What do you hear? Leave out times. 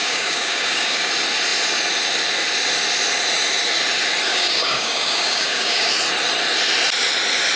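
Oxy-fuel torch with a rosebud heating tip burning with a steady roaring hiss, its flame played on a cast iron valve part that is being heated and built up with cast iron filler rod.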